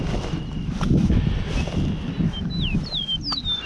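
Footsteps through dry, tall grass with wind buffeting the body-worn camera's microphone, uneven and rustling. A few short, high, falling chirps come in near the end.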